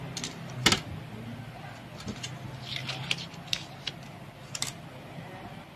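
A low engine-like hum that fades away, with scattered sharp clicks over it, the loudest about a second in.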